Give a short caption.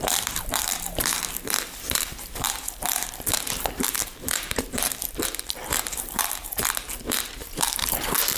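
Dry, uncooked basmati rice grains crunched and chewed right at the microphone: a dense, unbroken run of sharp little cracks.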